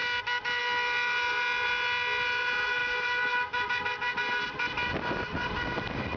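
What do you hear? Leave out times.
Car horns of a wedding convoy honking in celebration: long held blasts.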